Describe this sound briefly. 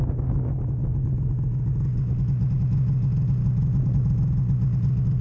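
Snowmobile engine running under load while riding through deep snow, holding a steady pitch.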